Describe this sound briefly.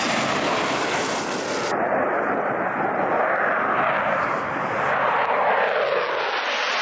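Jet engine noise from a Superjet regional airliner fitted with PD-8 turbofans running at high power on the runway.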